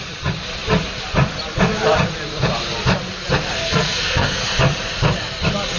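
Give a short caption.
GWR 2884-class 2-8-0 steam locomotive No. 3850 approaching with a train.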